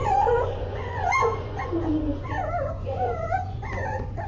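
Lhasa Apso puppy whining, a string of high wavering whimpers with a sharper yip about a second in, as it wants out of the basket it has been shut in.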